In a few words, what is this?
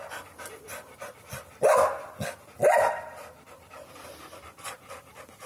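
dog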